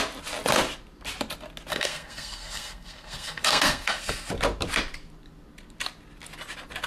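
Thin clear plastic clamshell tray crackling and snapping as it is handled and pried open by hand: a run of sharp clicks and crinkles, loudest about three and a half to five seconds in, then thinning out.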